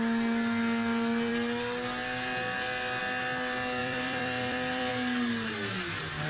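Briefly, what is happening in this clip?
2004 Polaris RMK 800 snowmobile's two-stroke twin-cylinder engine running under way.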